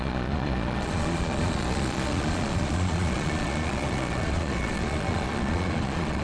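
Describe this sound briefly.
Steady hum and rumble of a large railway station hall where electric high-speed trains stand at the platforms, with no distinct events.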